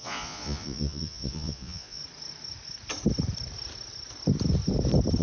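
Insects trilling steadily in a high, pulsing tone over irregular rustling and scraping as tangled barbed fence wire is worked by hand. There is a sharp knock about two and a half seconds in and a louder stretch of rustling near five seconds.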